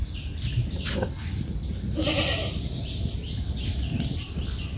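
A goat bleating once, a short wavering call about two seconds in, with a few faint clicks around it.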